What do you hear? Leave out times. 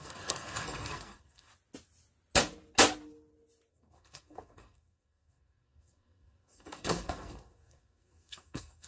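Steel computer tower case being tugged and shifted by hand.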